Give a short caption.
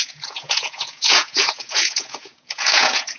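Foil trading-card pack being torn open and crinkled by hand.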